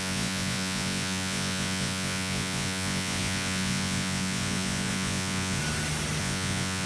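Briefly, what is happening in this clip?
Paper machine running at production speed, about 810 m/min making 80 gsm paper: a loud, steady mill drone of hissing noise over a constant low hum.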